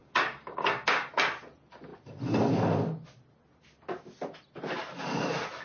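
A few sharp knocks as plates are set down on a tabletop, then two longer scrapes, the first the louder, as a chair is pulled out and sat in.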